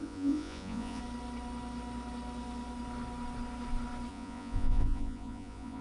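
ZWO Seestar S50 smart telescope's motor whirring steadily as it swings the arm up out of its folded position, after a few short rising chirps as it starts. A couple of low thumps come near the end.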